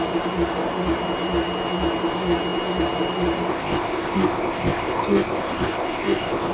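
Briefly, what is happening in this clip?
Hot ring rolling machine running as it rolls a red-hot steel ring between rotating rolls.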